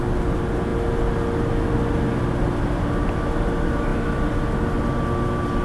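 Steady hum of an electric train car's onboard equipment and rooftop air conditioners, with a few steady tones over a low rumble.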